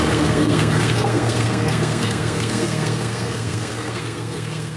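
Water running from a tap into a stainless steel sink as hands are washed under it, over a steady low hum. The sound gradually fades out.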